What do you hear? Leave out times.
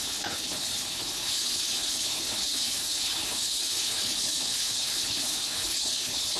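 Food sizzling steadily in hot oil in a cooking pot while being stirred, a metal utensil clicking and scraping against the pot.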